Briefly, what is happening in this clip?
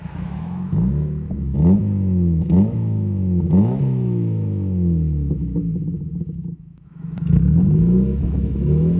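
Mazda MX-5 Mk3's 2.0-litre four-cylinder engine breathing through a muffler-delete exhaust.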